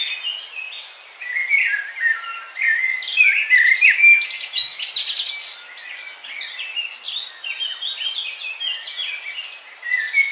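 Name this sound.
bird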